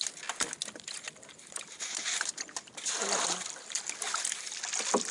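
Lake water splashing and sloshing around a small wooden fishing boat, broken by sharp knocks, the loudest just under half a second in. A longer stretch of splashing starts about two and a half seconds in as a bamboo pole is worked through the water.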